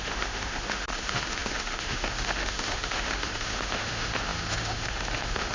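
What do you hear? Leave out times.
Steady rain falling on hard surfaces.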